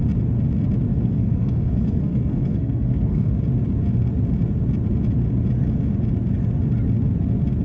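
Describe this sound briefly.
Steady low rumble of a jet airliner in flight, its engines and rushing air heard from inside the passenger cabin.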